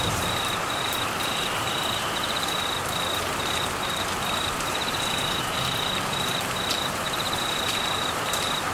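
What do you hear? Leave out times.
Steady monsoon rain falling on foliage and grass.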